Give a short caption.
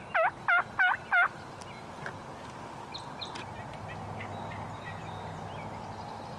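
Wild turkey calling.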